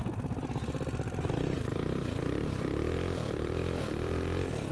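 Minibike's small single-cylinder four-stroke engine running under throttle while riding. Its pitch rises and falls several times in the second half as the throttle is worked.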